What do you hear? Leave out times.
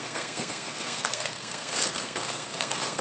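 Paper wrapping and a cardboard shipping box rustling and crinkling as a wrapped plant is worked loose and pulled out, with scattered scrapes and crackles.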